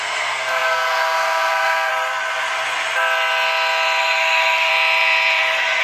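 Model diesel locomotive's DCC sound decoder sounding its horn twice, a shorter blast then a longer one, over its steady engine sound.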